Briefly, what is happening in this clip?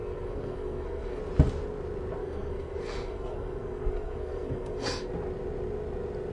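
Computer cables being plugged back in by hand.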